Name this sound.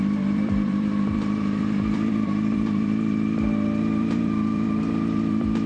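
motorcycle engine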